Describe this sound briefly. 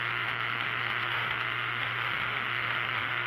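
Steady loud rush of wind and road noise on the microphone of a moving vehicle, with a steady low engine hum underneath.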